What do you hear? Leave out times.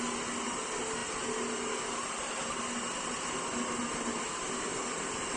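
Benchtop table saw running steadily under load, its blade ripping a thick wooden plank lengthwise. This is one of several passes to resaw it into two boards.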